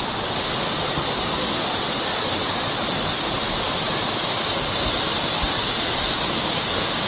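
Waterfall: water pouring down a tiered rock face, a steady rushing that cuts in abruptly at the start.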